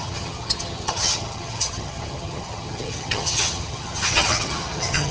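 Clay pots, a spoon and a small bowl clinking and knocking in irregular handfuls as claypot noodles are finished and a pot is lifted off its gas burner, over a steady low hum.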